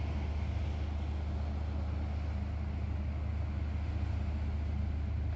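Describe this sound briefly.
Steady distant city-and-harbour ambience across the water: a constant low hum with an even wash of noise over it, without any distinct events.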